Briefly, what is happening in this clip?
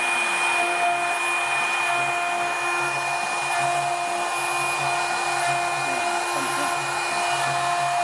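CNC engraving machine spindle running with a fine engraving bit cutting a brass disc: a steady high whine over a hiss, with lower hums that come and go as the machine moves.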